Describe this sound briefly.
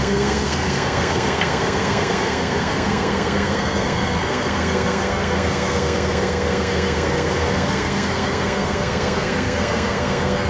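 Heavy excavator diesel engines running steadily under hydraulic load, the engine note shifting in pitch several times.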